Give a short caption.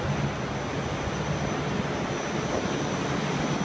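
Steady, loud rush of industrial machinery running, with a low hum and a thin high whine held throughout.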